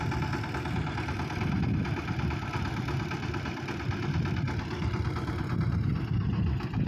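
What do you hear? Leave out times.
Diesel engine of a power tiller hauling a loaded trolley, running loud and close.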